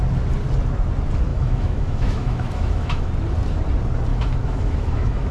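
A motorboat's engine running steadily with a low drone, while water and wind rush past the hull. A few brief knocks sound about two, three and four and a half seconds in.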